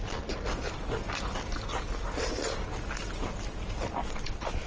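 Close-miked eating sounds of spicy pork elbow: wet biting and chewing of the skin and meat, with sticky squelches of plastic-gloved hands on the sauce-covered joint. The clicks and smacks grow louder about four seconds in.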